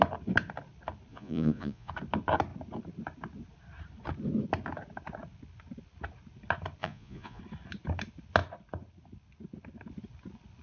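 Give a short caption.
Steel tongue-and-groove pliers clicking and scraping against the bolt heads of a plastic shower-drain clamping ring as the bolts are tightened down over a rubber pan liner, with irregular small knocks throughout.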